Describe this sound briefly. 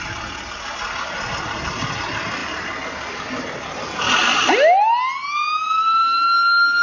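Siren of a Freightliner FL heavy rescue fire truck.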